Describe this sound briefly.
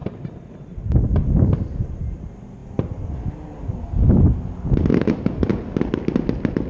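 Fireworks going off.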